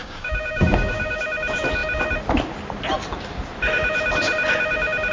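Desk telephone ringing twice, each ring a rapidly trilling tone about two seconds long with a pause of about a second and a half between. Faint knocks and shuffles run underneath.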